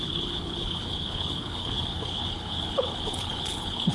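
Crickets chirping in a steady chorus, with a low even rumble beneath and two faint short squeaks about three and four seconds in.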